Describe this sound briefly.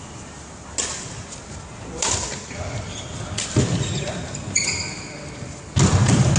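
Badminton play on a wooden court: a string of sharp, irregularly spaced racket hits on the shuttlecock, mixed with heavy footfalls and thuds on the wooden floor.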